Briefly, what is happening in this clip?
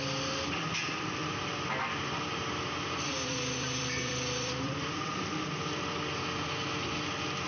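Truck-mounted borewell drilling rig running loudly, a steady dense machine noise with a hiss. A pitched whine within it dips and recovers several times while the rig's hydraulic levers are worked.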